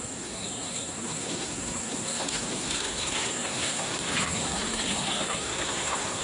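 Water splashing and trickling as a green mesh collapsible fish trap is hauled up through shallow ditch water, water draining out of the netting, with small splashes that grow louder toward the end.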